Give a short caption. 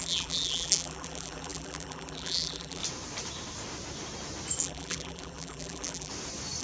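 Small songbirds giving short, high chirps and calls, scattered in several clusters, over a steady outdoor hiss.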